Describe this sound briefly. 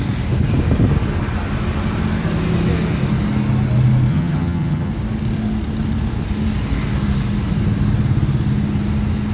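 Steady engine drone and road noise from a moving vehicle in city traffic, with other traffic around it.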